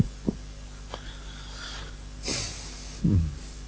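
Handling noise from a head-worn microphone being adjusted at the ears: two short thumps near the start, then a breath-like rush into the mic about two and a half seconds in and a low knock just after.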